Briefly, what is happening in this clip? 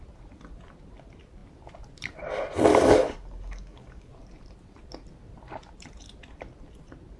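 Slurping cold soy-milk noodles (kongguksu) in thick, icy broth, close to the microphone.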